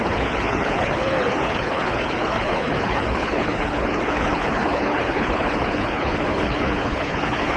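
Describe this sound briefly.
Steady rushing of surf washing onto a sandy beach.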